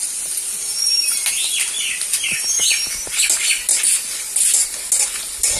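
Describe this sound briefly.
Sun-dried potato chips sizzling steadily in hot oil in a metal kadai, with a metal spatula repeatedly clicking and scraping against the pan as they are turned.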